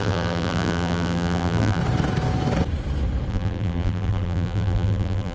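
Pressure-atomizing oil burner with a 4 gallon-per-hour nozzle firing a tilting hearth furnace at high power, running loud and steady. It is still short of combustion air, which is why it is loud. About halfway through the hiss on top drops away and the running sounds duller.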